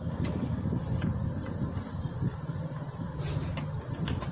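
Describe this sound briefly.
A running engine in the background, a steady low rumble, with a few scattered sharp clicks and knocks.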